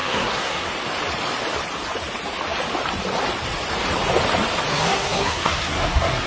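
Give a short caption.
Sea surf washing on the shore, with wind on the microphone.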